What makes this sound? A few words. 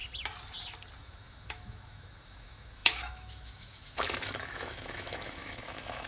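pouring water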